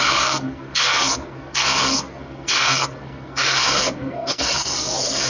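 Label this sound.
airbrush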